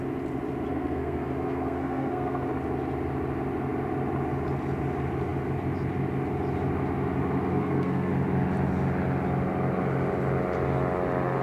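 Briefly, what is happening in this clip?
Boeing 727's three Pratt & Whitney JT8D turbofan engines at taxi power: a steady jet whine over a rumble, growing gradually louder as the jet rolls closer.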